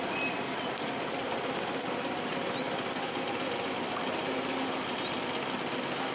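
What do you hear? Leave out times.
Steady rushing, water-like hiss of outdoor ambience.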